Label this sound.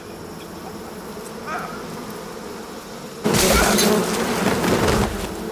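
bees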